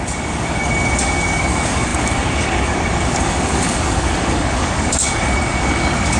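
Steady low outdoor background rumble, with a few faint clicks and one sharper click about five seconds in.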